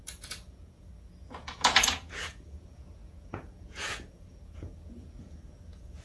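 Light metal clinks and clatter of tools and engine parts being handled during an engine teardown. The loudest burst of clattering comes about one and a half seconds in, with another about four seconds in.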